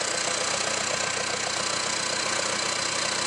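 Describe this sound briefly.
Perkins 1104D four-cylinder turbocharged diesel engine running steadily after an overhaul, on a newly fitted Bosch fuel pump. A thin, steady high whine runs along with the engine noise.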